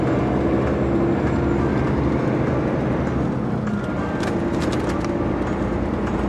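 Shuttle bus engine and road rumble heard from inside the moving bus, a steady drone. The engine note drops about three seconds in and rises again a second or so later.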